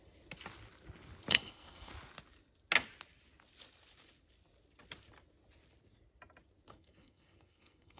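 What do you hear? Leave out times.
Dry sticks and twigs cracking and clattering as they are broken and gathered, over rustling dry fallen leaves. A handful of sharp cracks.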